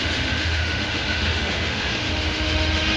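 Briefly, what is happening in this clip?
Amtrak P42DC diesel-electric locomotive's engine working under power as it pulls its train away, a steady low rumble over a broad wash of train noise.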